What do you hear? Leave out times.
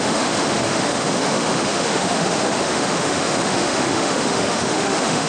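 Iguazu Falls: a great mass of water falling and crashing, a loud, steady rushing noise with no let-up.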